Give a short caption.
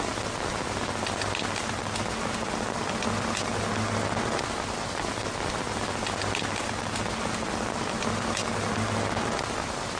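Steady rain pattering on a tent roof.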